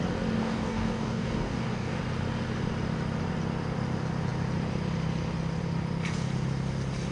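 Steady low engine hum, like a motor vehicle idling, over outdoor background noise, with two brief sharp noises near the end.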